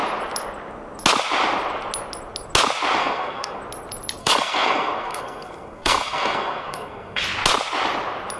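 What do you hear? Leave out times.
Glock 19 9mm pistol firing 115-grain full-metal-jacket rounds in slow, deliberate fire: about ten shots.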